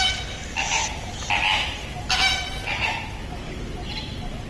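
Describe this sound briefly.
Birds calling: several short calls.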